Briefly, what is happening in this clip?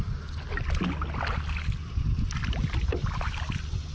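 Kayak paddling: the paddle blades splash and drip at irregular moments and water laps against the hull of a Wilderness Systems Tsunami 120 sea kayak, over a steady low rumble.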